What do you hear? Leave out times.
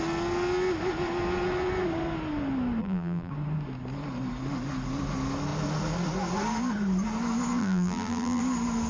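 Formula SAE race car's high-revving engine heard onboard, its note rising and falling in pitch as the throttle is opened and closed through the corners.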